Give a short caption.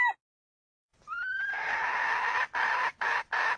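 Red junglefowl calling.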